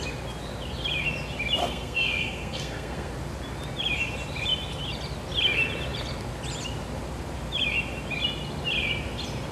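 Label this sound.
bird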